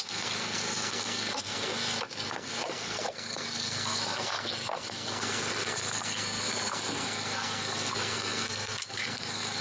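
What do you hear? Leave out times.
Scattered metal clinks and knocks as the ash-covered cast-iron Dutch oven lid is lifted off with a lid lifter and handled, over a steady hum.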